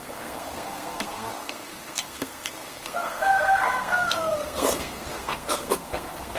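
Soft chewing and lip-smacking clicks from someone eating by hand. About three seconds in, a drawn-out bird call, the loudest sound, holds for nearly two seconds and falls slightly in pitch at the end.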